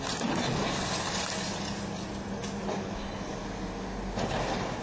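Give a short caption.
Diesel engines of hydraulic demolition excavators running steadily while broken concrete crashes down.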